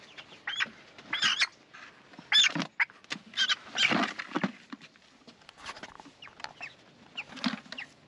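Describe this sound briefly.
Chickens clucking and squawking in short, irregular calls.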